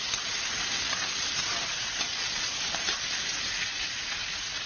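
Chopped onion and tomato frying in oil in a kadai: a steady sizzle, with a few light scrapes of a metal spoon stirring them.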